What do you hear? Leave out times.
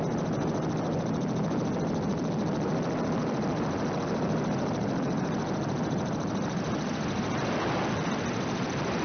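Helicopter heard from aboard, a constant drone of rotor and engine that holds steady throughout.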